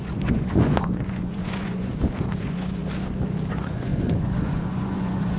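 Wind buffeting the microphone while a grass fire crackles with scattered sharp pops. From about a second in, an engine runs with a steady low hum underneath.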